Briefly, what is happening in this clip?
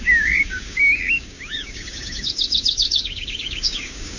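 Birdsong.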